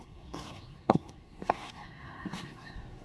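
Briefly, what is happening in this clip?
A metal spoon clinking and scraping against a stainless steel bowl while beaten egg is stirred into crispy flour.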